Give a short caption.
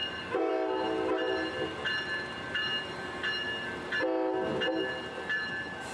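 Siemens Charger diesel locomotive pulling away with a train.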